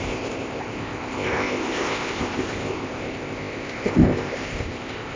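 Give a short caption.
Sea surf washing over rocks at the shoreline.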